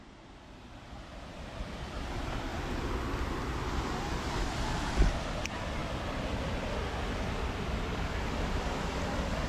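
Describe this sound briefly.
Steady rushing of a waterfall.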